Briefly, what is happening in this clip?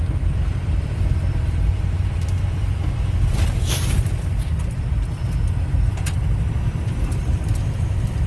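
Steady low rumble of a vehicle driving on a gravel road, heard from inside the cab: engine and tyre noise, with a few sharp knocks.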